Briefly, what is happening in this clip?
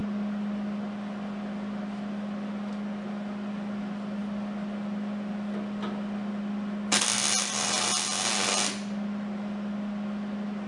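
MIG welder (Hobart 210 MVP) laying tack welds on steel.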